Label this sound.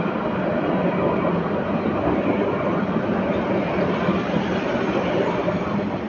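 tram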